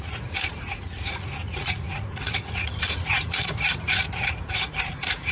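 Cut end of a thick stainless steel tube being deburred by twisting it against the deburring part of a hand pipe cutter: a run of short, uneven metal-on-metal scrapes, coming faster in the second half.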